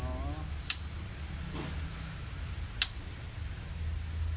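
Two sharp metal clinks about two seconds apart, made by metal parts being handled at a car engine's timing-belt end, over a steady low hum.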